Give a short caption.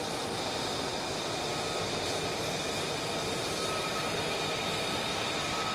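F-35A Lightning II's Pratt & Whitney F135 turbofan running at taxi power.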